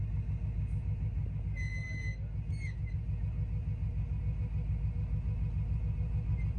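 Wrecker's engine idling with a steady low rumble, with short high-pitched squeaks about one and a half and two and a half seconds in.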